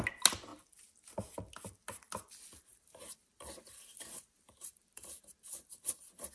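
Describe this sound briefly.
Toothbrush scrubbing a rusty iron tin-can lid as it soaks in vinegar in a plastic tub.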